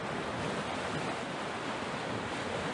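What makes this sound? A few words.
ocean waves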